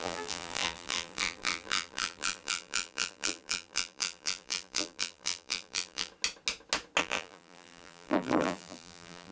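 Rapid, even hammer taps on metal, about four a second for some six seconds, then a single louder knock. The taps are driving a rusty valve out of a small marine diesel's cylinder head.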